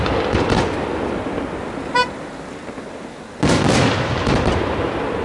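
Aerial firework shells bursting with loud sharp reports: a double burst about half a second in, and a tight cluster of several about three and a half seconds in, with a fading noisy tail between the bursts. A brief high toot sounds once about two seconds in.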